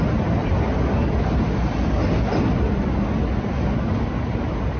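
JR E231-series Chuo-Sobu Line local electric train pulling out and running away along a curved track: a steady rumble of wheels on rail, with a couple of short clicks about two seconds in, fading a little toward the end.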